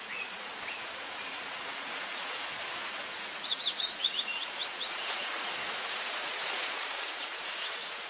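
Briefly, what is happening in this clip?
Small birds chirping in short scattered phrases over a steady, even hiss.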